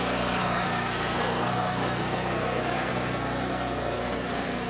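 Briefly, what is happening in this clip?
Portable air compressor for the pneumatic nail gun running steadily: a constant motor hum with no nail shots.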